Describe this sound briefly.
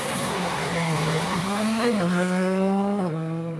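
Rally car engines revving hard at full throttle, the pitch climbing and dropping again and again with gear changes and lifts.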